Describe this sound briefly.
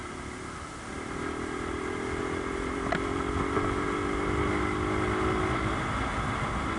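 Rusi Gamma 200cc motorcycle's exhaust heard from the rider's seat, accelerating hard through several gears, the pitch climbing and dropping back at each upshift.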